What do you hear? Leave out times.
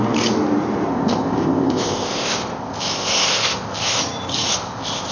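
A wooden stick scraping and paper towel rubbing old paint off the metal base of a Mitutoyo 7003 stand.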